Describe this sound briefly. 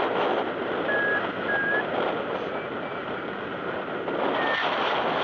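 Wind rushing over the microphone of a paraglider in flight, with a few short high beeps from the pilot's flight variometer scattered through.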